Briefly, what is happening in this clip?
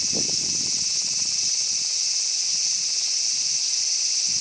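A Kaempfer cicada (niiniizemi, Platypleura kaempferi) sings a continuous, shrill, high-pitched buzz; its pitch sags slightly.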